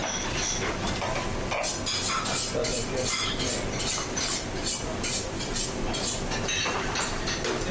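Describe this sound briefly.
Restaurant kitchen working sounds during service.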